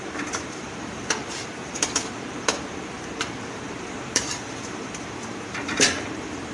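Metal ladle clinking against a large aluminium cooking pot as chicken masala is spooned over rice: about eight sharp, uneven clinks, the loudest about five and a half seconds in.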